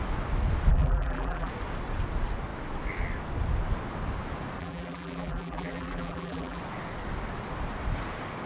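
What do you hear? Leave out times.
Ocean surf breaking on the beach and rock shelf, a steady wash of waves.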